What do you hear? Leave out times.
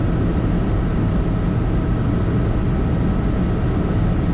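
Helicopter in flight: a loud, steady drone of engine and rotor, with a few thin, steady high tones over it.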